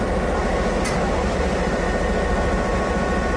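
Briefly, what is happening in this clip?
EMD G12 diesel locomotive with its V12 two-stroke engine running steadily at idle while the turntable swings it round, with a steady whine over the engine.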